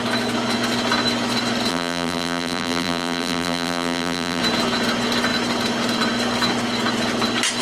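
Metal lathe running steadily, spinning a rifle barrel during single-point thread cutting at the muzzle, with a constant hum. A single sharp click about seven seconds in.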